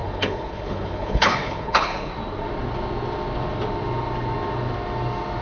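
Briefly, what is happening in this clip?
Electric drive motors of a Lely Vector overhead feed grabber whining and humming as its toothed jaws close on a pile of feed and lift the bite.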